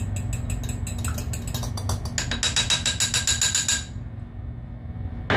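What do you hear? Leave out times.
Fork beating egg in a small glass bowl.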